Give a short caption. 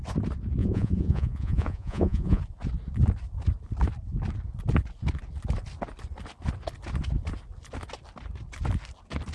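Quick, irregular footfalls of people running down steep steps laid on old railway ties, the filmer's own strides close to the microphone.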